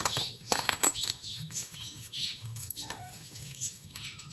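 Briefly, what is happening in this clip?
Many small birds chirping continuously in the background.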